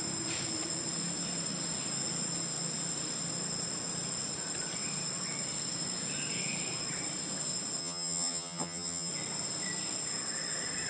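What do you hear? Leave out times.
Steady high-pitched drone of forest insects, two even tones held throughout.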